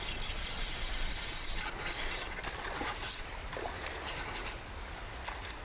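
Daiwa Shinobi spinning reel working as a hooked trout is played, giving three short high-pitched buzzes as line goes out, over low steady river flow.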